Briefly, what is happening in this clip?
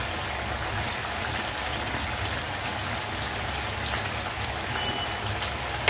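Maida bondas deep-frying in hot oil in a kadai, a steady sizzle and bubbling.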